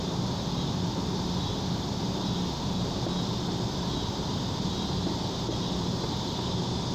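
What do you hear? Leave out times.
Steady insect chirring with a steady low hum underneath, and a couple of faint clicks.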